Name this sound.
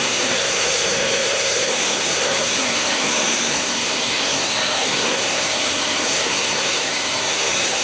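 whir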